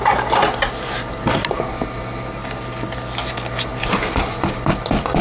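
Gloved hands handling trading cards and card packs: a few scattered soft taps and rustles, then a quick run of sharp clicks and taps about four seconds in.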